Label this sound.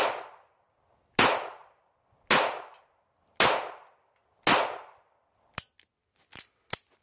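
pistol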